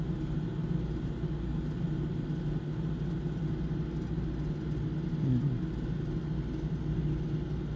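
Steady low rumbling hum of background noise, with no change in its level.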